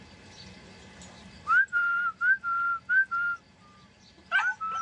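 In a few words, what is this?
puppy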